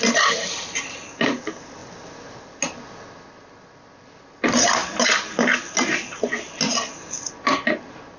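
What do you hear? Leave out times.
Metal spatula scraping cooked radish out of a dark kadai and knocking it off into a glass bowl: scrapes and clinks in two spells.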